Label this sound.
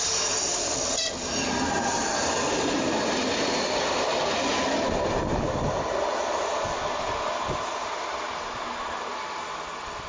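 train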